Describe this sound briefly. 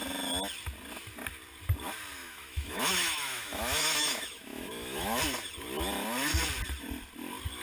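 Big-bore 2012 KTM 85 SX two-stroke dirt bike engine revving up and falling back over and over as it is ridden hard. Strong low thumps come through at irregular intervals.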